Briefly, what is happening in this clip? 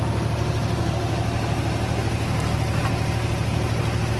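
Diesel engine of heavy earthmoving equipment, a small bulldozer or dump truck, running steadily under load.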